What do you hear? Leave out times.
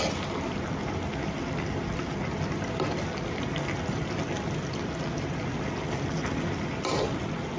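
Pig ears sizzling and bubbling in a soy-vinegar sauce in a wok, a steady hiss.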